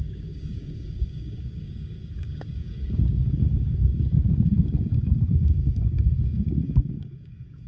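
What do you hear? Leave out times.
Underwater sound of a camera moving through shallow reef water.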